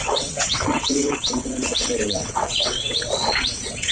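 Birds chirping: many short, quick chirps overlapping throughout.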